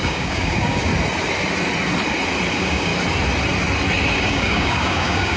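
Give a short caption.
Container freight train's loaded flat wagons rolling past.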